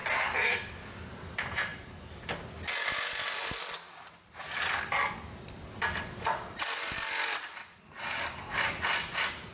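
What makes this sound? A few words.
impact driver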